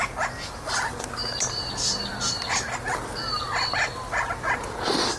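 Birds calling: many short high chirps, with thin held whistled notes about one and a half and three and a half seconds in and a few brief notes that fall in pitch.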